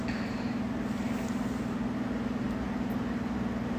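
Steady low mechanical hum of a running machine, unchanging throughout.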